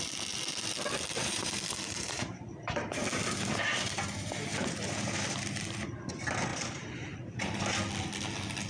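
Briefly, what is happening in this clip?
Arc welding on a steel sheet gate.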